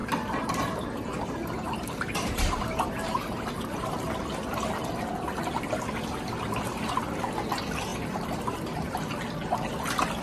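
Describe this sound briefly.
Pedicure spa tub's whirlpool jets churning the water in the foot basin, with splashing as gloved hands swish through it.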